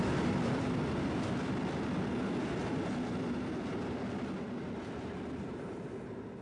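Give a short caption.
Freight train of open coal wagons rolling past close by, a steady loud rumble with wheel clatter over the rail joints.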